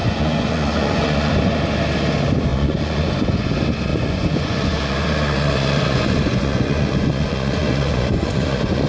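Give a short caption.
Komatsu crawler dozer's diesel engine running steadily under load while pushing ash and burnt debris.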